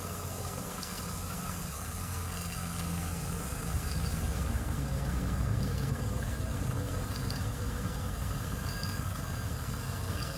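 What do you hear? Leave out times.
Model railway train, a class 08 diesel shunter with coaches, running on the layout.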